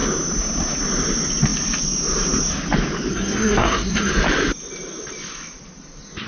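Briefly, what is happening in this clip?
Insects droning in a steady high-pitched chorus, with hikers' footsteps scuffing and thudding on a steep dirt trail.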